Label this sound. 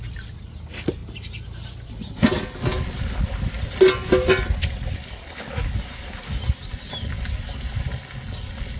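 cooking pot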